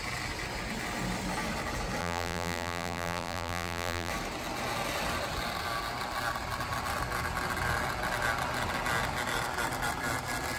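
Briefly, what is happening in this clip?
Battery-powered TrackMaster toy engine's small electric motor and gears running steadily as it pulls its coaches along plastic track, with a fine clicking rattle throughout.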